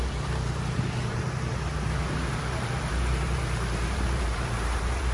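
Fishing boat's engine droning steadily under way, with wind and rushing wake water over it.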